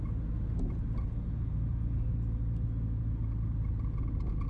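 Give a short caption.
Car being driven, with a steady low road rumble.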